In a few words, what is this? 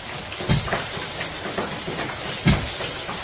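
ambience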